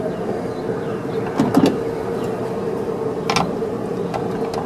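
Light metallic clicks of a Phillips screw and hand screwdriver against the metal APIM module housing as the screws are started: a couple about two seconds in and another about a second and a half later. A faint steady hum runs underneath.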